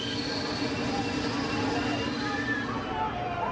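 S&S Screamin' Swing pendulum ride in operation: a steady, loud mechanical drone with thin high whines from the air-driven swing arms, with riders' voices over it.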